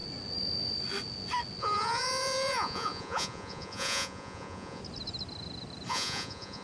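A single muffled whimpering cry, about a second long, its pitch holding and then dropping at the end, from a woman gagged with a cloth. Under it runs a steady high chirring of night insects, with a few soft faint clicks.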